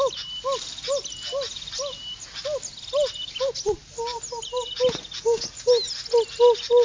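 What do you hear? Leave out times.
Birds calling.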